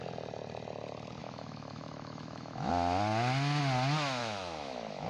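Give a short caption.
Gasoline chainsaw bucking an oak top into blocks.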